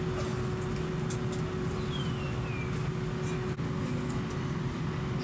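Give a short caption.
Steady airliner cabin noise: a constant low rumble with a steady hum running through it.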